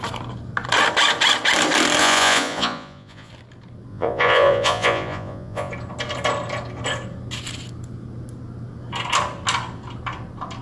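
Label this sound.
power tool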